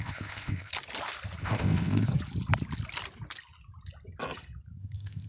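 Sea water splashing and trickling against the side of a small boat as a fishing line is hauled in, with a low rumble underneath and a few sharper splashes.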